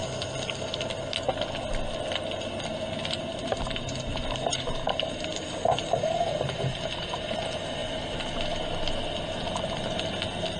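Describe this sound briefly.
Underwater ambience picked up by a submerged camera: a steady low drone with scattered clicks and crackles, and a few louder knocks now and then.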